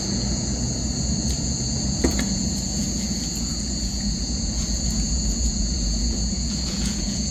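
A steady high-pitched chorus of crickets, with a single faint click a little before two seconds in.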